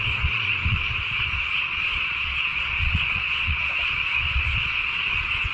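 Many frogs calling at once from flooded rice paddies: a dense, steady, unbroken chorus.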